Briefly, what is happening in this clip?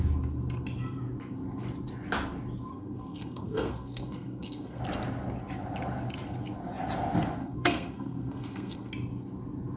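Metal forks clicking and scraping against a plate while pancakes are cut and picked up, with close chewing sounds between the clicks.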